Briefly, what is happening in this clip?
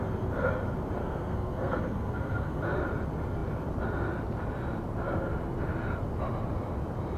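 A cyclist's heavy, rhythmic breathing while climbing a hill trail, over a steady low background noise.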